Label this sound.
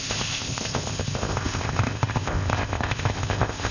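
drone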